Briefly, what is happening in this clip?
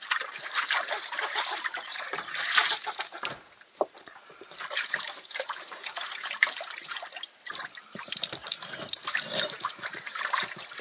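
Water splashing and dripping in irregular bursts, as something is washed with water during cooking.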